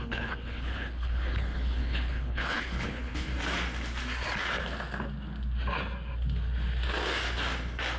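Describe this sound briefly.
Scraping strokes of a tool over sand-cement mortar.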